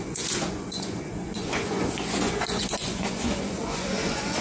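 A plastic carrier bag being handled, giving scattered short crinkles and clicks a few times a second, over a low steady hum.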